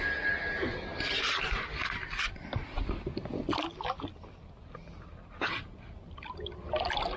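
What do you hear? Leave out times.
Scattered knocks and clicks on a plastic kayak as a small largemouth bass is handled.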